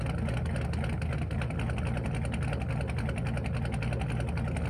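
Paxton-supercharged 2008 Ford Mustang GT's 4.6-litre three-valve V8, with Detroit Rocker cams, shorty headers and Flowmaster mufflers, idling loud and steady at the tailpipe.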